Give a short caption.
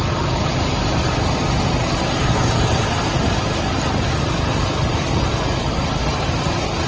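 Hero Honda CD100's 97cc single-cylinder four-stroke engine running steadily as the motorcycle rides along.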